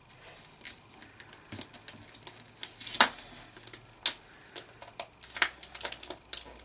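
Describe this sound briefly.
Plastic Kinder Surprise toy capsule clicking in a child's hands as she struggles to twist and pry its two halves apart.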